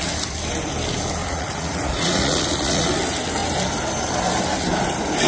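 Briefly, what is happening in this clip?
Water spraying from a hose onto a soaped car engine bay, splashing on the engine and the underside of the bonnet.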